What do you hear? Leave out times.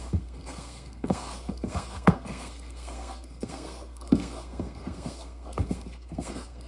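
A leather cowboy boot being handled on a wood-grain shelf top while it is buffed with a sheepskin applicator pad: irregular knocks of the sole and heel against the shelf, with soft rubbing between them.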